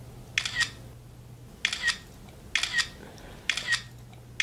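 Smartphone camera shutter sound, a quick double click, repeated five times about a second apart as a run of selfies is taken. A faint low hum sits underneath.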